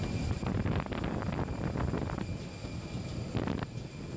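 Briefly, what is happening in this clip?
Loud aircraft noise on an airport apron: a continuous rushing roar with a faint steady high whine running through it, swelling and dipping as the phone moves, with wind buffeting the microphone.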